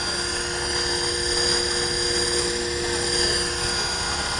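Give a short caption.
Blade 330X electric radio-controlled helicopter hovering low, its motor and rotors giving a steady, faint whine of several held tones.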